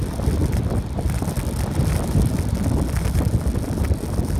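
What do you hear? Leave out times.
Strong wind buffeting the microphone during a fast downhill run, with a steady low rumble of wheels rolling on asphalt.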